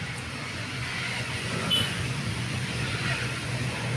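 Steady low hum of road traffic, with one short sharp click about two seconds in.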